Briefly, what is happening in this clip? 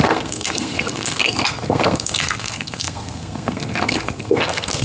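Close-miked mouth sounds of a man biting into and chewing a whole combination pizza rolled up into a log: a steady run of short, sharp bites and chewing clicks.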